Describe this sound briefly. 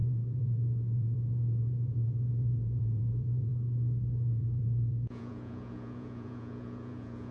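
A click.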